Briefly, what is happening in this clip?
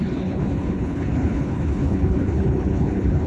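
A small fishing boat's outboard motor running steadily under way, with the rush of water along the hull.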